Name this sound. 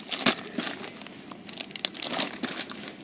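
plastic bag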